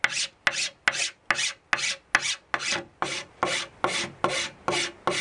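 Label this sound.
file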